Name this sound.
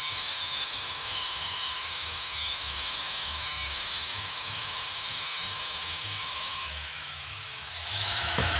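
angle grinder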